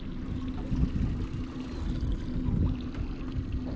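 Wind and water noise around a small open boat at sea: an uneven low rumble with a steady low hum underneath.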